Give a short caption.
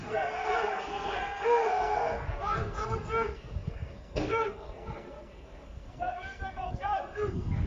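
Shouting voices of players on a football pitch, calling in short bursts that carry across an open, near-empty ground.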